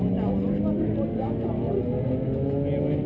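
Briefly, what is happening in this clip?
Ducati Monster S2R 800's air-cooled L-twin idling steadily while the bike stands still, with people talking over it.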